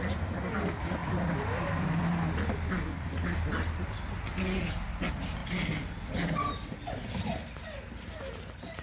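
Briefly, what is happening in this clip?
Malinois puppies play-fighting.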